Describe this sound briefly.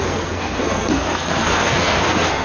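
Small Baltic Sea waves washing over shallow water at the shoreline.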